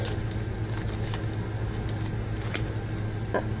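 Small plastic bags of diamond-painting drills being handled, giving a faint crinkle and a few light, scattered clicks over a steady low hum.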